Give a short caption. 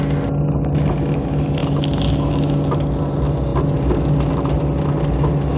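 Commuter diesel railcar heard from inside the cabin.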